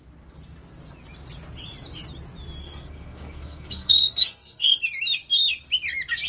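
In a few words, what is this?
magpie-robin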